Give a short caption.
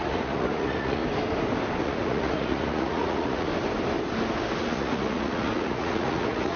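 New York City subway train moving along the platform: the steady rumble and clatter of the cars and wheels on the track.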